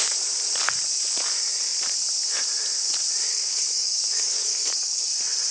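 Footsteps on a paved lane, about two a second, under a steady high-pitched insect chorus from the surrounding brush.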